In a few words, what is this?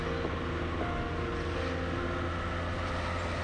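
vehicle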